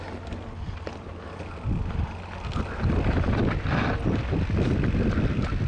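Mountain bike riding down a wet dirt singletrack, heard from the bike-mounted camera: tyres rolling over dirt and stones, the bike rattling, and wind buffeting the microphone. It gets louder from about three seconds in. A short squeal comes right at the start.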